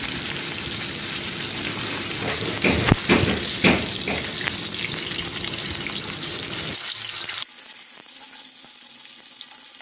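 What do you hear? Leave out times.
Bitter gourd pieces frying in hot oil in a metal kadhai, sizzling.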